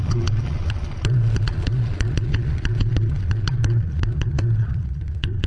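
Leaf Audio Microphonic Sound Box played by hand: fingers tap and scrape its contact-miked ridged sliders and pad, making rapid, irregular clicks over a steady low drone from its effects, with a higher tone stepping up and down. The drone dips briefly near the end.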